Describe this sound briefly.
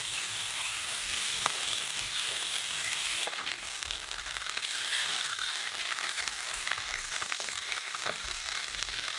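Thick-cut bacon sizzling in hot olive oil in an iron frying pan.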